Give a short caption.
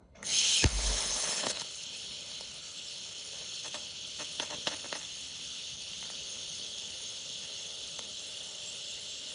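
TIG welding arc hissing steadily while filler rod is fed in, building up weld to repair a forklift axle's damaged king pin bearing bore.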